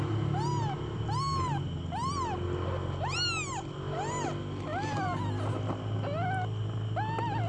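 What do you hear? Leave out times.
Newborn kitten mewing repeatedly.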